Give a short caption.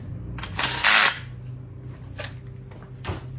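Cordless DeWalt driver running bolts down into a GM TH350 transmission's valve body.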